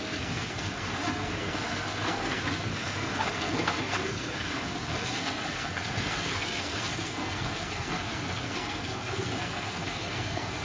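Tap water pouring steadily into a plastic tub, with some splashing as a cloth is rinsed and wrung in it.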